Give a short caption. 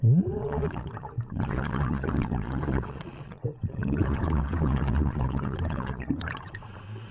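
Scuba diver breathing underwater.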